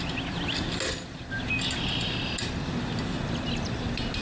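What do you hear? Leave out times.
A hitch-mounted canoe loader's metal parts being handled and set: a few sharp knocks and clicks.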